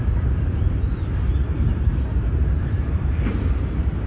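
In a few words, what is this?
crow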